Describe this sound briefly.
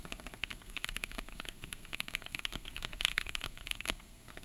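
Fast typing on a 60% mechanical keyboard in an acrylic case, fitted with thick PBT cherry-profile keycaps: a dense run of key clacks that continues with a few brief pauses.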